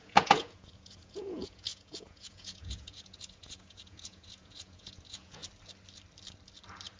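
Pets and a meerkat at play: a short call and two sharp knocks, another brief call, then a long run of quick light clicks or patters, about four a second.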